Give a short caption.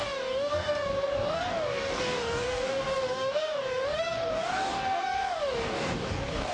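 FPV racing quadcopter's four Cobra 2206 2100KV brushless motors and propellers whining, the pitch rising and falling as the throttle is worked, over a steady rush of air.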